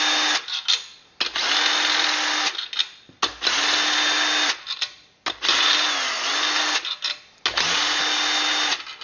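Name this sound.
cordless drill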